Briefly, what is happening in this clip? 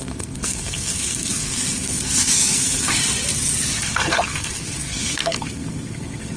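A steady low motor drone, with light splashing and rustling as hands part grass standing in shallow floodwater, and a few small clicks.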